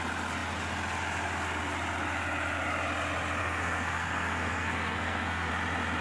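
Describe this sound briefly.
Massey Ferguson 7250 DI tractor's three-cylinder diesel engine running steadily under load as it pulls a PTO-driven rotavator through wet paddy mud.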